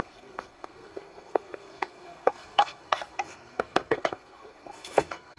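Wooden spoon scraping and knocking against a metal pot while bulgur pilaf is emptied from it into a metal tray: a string of sharp, irregular knocks, thickest from about one and a half to four seconds in.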